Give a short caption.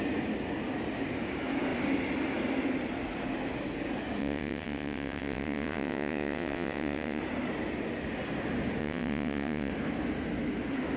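Freight train of open-top gondola wagons (Hungarian-built Eas type, 'węgarki') rolling past at close range: a loud, steady rumble of steel wheels on rail with faint clickety-clack.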